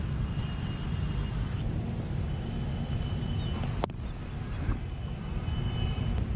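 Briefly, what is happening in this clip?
Steady low wind rumble on an action camera's microphone.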